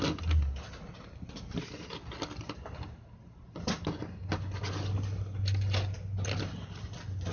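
Small Lego plastic pieces clicking and clattering against one another and the table as a hand picks through a loose pile, with a few sharper clicks scattered irregularly.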